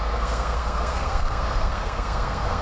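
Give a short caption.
Heavy diesel engines of a dump truck and a LiuGong B160C crawler bulldozer running at work. The rumble changes character a couple of times as the machines change.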